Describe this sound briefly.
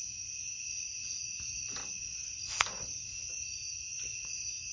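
Crickets chirping steadily in a continuous high-pitched chorus over a low hum.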